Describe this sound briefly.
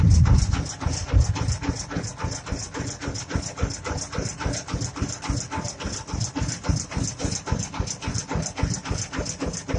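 Diesel engine of a truck-mounted rice mill running steadily, with a fast, even chugging beat, driving the mill.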